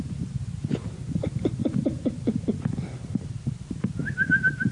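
Vizsla puppy at play: a run of short, rapid sounds, about six a second, then about a second from the end a fast, high chirping trill begins.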